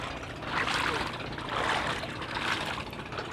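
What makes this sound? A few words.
footsteps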